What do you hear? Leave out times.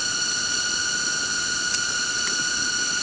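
Steady, shrill, droning chorus of forest insects, several high whining tones held without a break.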